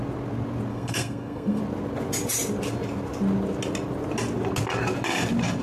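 Metal spoon clinking and scraping against an aluminium pressure cooker as rice and soya chunks are stirred, then a longer scrape and a loud clank near the end as the pressure-cooker lid is set on.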